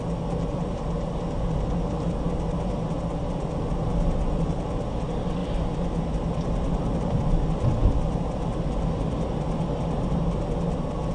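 Car driving, with a steady low rumble of engine and road noise and a brief low thump about seven and a half seconds in.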